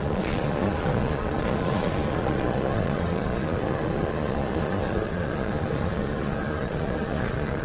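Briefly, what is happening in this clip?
Hose-fed gas blowtorch burning steadily as its flame singes the fur off a carcass.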